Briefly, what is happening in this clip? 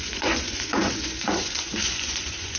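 Chopped garlic and ginger sizzling in oil in a nonstick frying pan, sautéed as the aromatic base, while a spatula stirs them with repeated knocks and scrapes against the pan.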